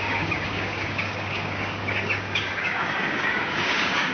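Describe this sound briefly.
Small birds chirping over a steady outdoor background.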